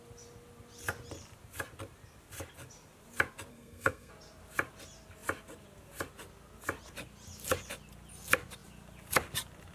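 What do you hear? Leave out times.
Cleaver chopping pale lotus stems on a wooden cutting board.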